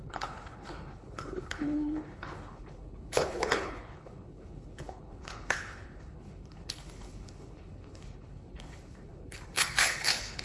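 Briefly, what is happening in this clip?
Hands opening a Mini Brands plastic surprise capsule and its wrapping.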